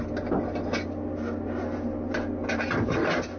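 Metal clicks and clinks of a chained steel locking pin being fitted into the slot of a free-fall lifeboat's stainless-steel hook-release handle bracket, securing the release handle; a few sharp knocks, with a cluster about three seconds in, over a steady low hum.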